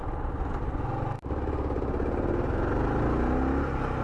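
Kawasaki KLR650's single-cylinder engine running under load while riding, rising in pitch as the bike accelerates about three seconds in, pulling smoothly on its freshly rebuilt carburetor. The sound cuts out for an instant about one and a half seconds in.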